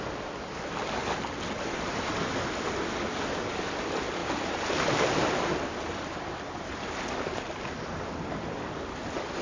Beach, Sound of the waves
Zoom H4n+Rode NT4